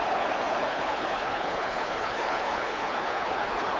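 Steady crowd noise from a football stadium, an even wash of many voices heard between lines of match commentary.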